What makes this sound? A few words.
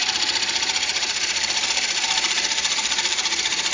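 wood lathe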